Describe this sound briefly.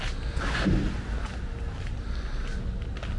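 Footsteps of a person walking.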